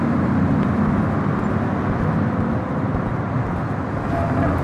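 Steady street traffic ambience: the even hum of road traffic on a city street.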